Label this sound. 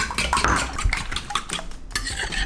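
fork whisking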